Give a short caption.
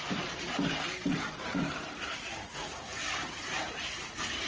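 Steel plastering trowel scraping and smoothing wet cement render on a concrete wall, a wet scraping sound in repeated strokes.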